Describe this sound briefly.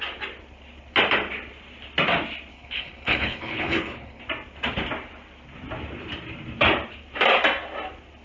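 Kitchenware clattering as dishes are handled at a dish rack.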